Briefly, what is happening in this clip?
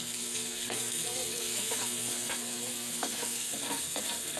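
Food sizzling in oil in an aluminium wok as sliced carrots are stir-fried, with a metal spatula scraping and clicking against the pan at irregular moments throughout.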